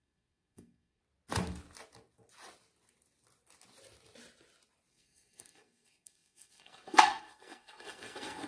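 Woven plastic soil-filled grow bags being handled: a thump about one and a half seconds in, then scattered rustling and crinkling, with a sharp crackle about seven seconds in and denser rustling after it.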